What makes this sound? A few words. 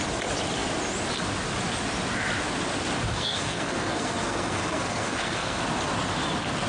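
outdoor ambience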